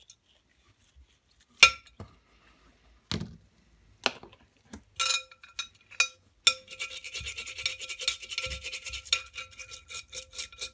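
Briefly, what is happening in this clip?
Small rusty parts being scrubbed with brushes in a glass bowl of paraffin: bouts of quick, rhythmic scratchy strokes.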